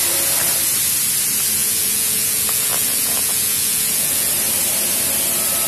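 Steady hiss with no pitch to it, with a few faint light clicks around the middle.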